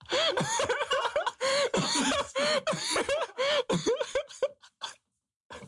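A young man laughing hard: a rapid string of short 'ha' bursts for several seconds, trailing off into a few faint breaths of laughter near the end.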